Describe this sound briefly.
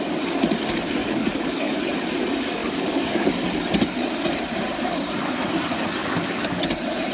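3½-inch gauge live-steam model locomotive 'Charles', a Penrhyn Quarry Railway engine, running along a ride-on track, heard from the driving seat: a steady running noise with scattered sharp clicks.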